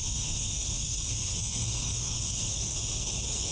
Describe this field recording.
Cicada chorus captured in the Summer of 2018 in Alqueva.